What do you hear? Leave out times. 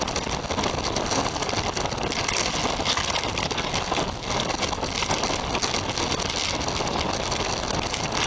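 Titus FTM mountain bike rolling fast along a bumpy dirt trail: a continuous rush of tyre and wind noise, with the bike rattling and knocking over the bumps.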